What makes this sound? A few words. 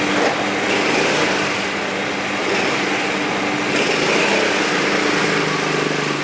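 scooter engine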